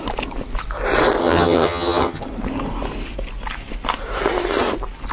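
Close-miked biting and chewing of fatty meat: wet mouth sounds with a few crisp crunches, loudest about a second in and again near the end.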